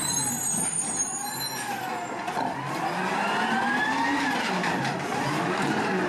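Peterbilt 320 automated side-loader garbage truck running as it moves along: its engine pitch rises and falls several times. A thin high squeal, typical of brakes, is heard in the first couple of seconds.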